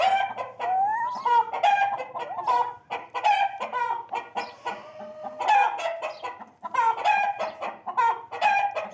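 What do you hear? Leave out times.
Chickens clucking in runs of rapid clucks.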